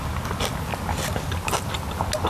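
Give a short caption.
A person chewing a mouthful of Sichuan-style boiled pork and lightly crunchy cabbage close to the microphone, with small wet clicks and crunches.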